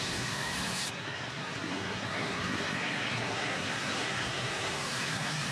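Busy street traffic: a steady running of vehicle engines with a low hum and hiss. The hiss drops suddenly about a second in.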